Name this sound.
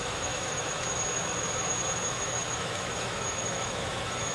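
machine hum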